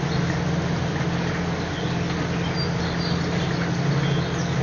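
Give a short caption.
Steady hiss of rain and running runoff water, over a low steady hum, with a few faint bird chirps.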